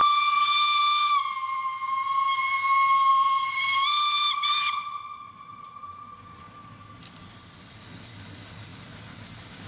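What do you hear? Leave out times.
Steam whistle of the metre-gauge 020+020 Mallet 'Blanc-Misseron' tank locomotive no. 101.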